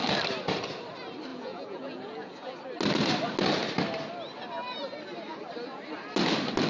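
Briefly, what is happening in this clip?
Fireworks display.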